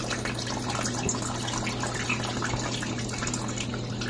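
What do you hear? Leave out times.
Water splashing, trickling and dripping in a hydrographic dip tank as a BB gun stock is pushed through the printed film and lifted out, over a steady low hum.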